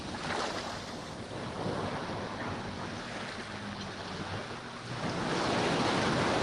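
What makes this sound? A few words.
ocean waves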